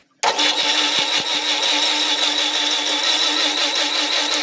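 Electric kitchen mixer grinder switched on about half a second in, its motor running steadily at high speed as it blends chopped mango and curd in the lidded jar.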